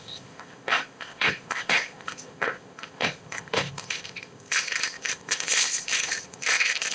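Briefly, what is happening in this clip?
Foil trading-card packs of 2011-12 Panini Contenders being torn open and the cards inside flicked through. The foil crinkles and the cards snap sharply, in three dense bursts.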